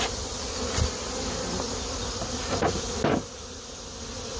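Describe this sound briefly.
A colony of honey bees buzzing steadily around an open hive, with sharp knocks and clicks of wooden hive boxes and frames being handled.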